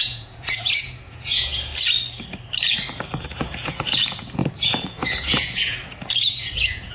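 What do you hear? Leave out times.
Lovebirds chirping: a steady stream of short, high calls.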